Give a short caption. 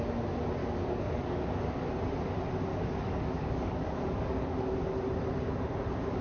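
Rubber-tyred Montreal Metro Azur train running through a tunnel, heard from inside the car.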